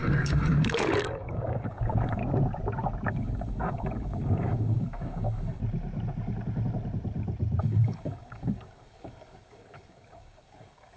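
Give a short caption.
Water sloshing against a kayak, picked up by a camera on its front deck.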